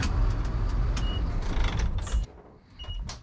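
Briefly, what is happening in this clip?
Delivery step van running and rattling as it drives and pulls up.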